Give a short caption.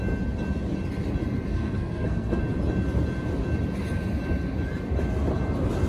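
A train rolling past at close range: a steady, loud rumble of railcars and steel wheels on the rail, with some clickety-clack and a thin steady whine over it.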